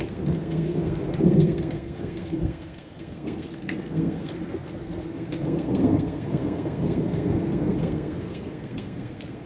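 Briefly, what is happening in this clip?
Thunder rumbling over falling rain.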